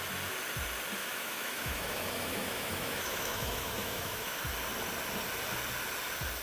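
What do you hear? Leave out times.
A CNC milling machine cutting metal with a small carbide end mill: a steady, dense cutting noise with a hiss.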